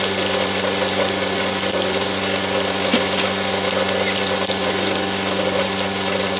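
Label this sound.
engine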